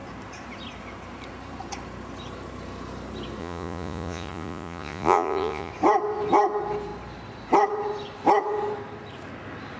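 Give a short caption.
A dog barking.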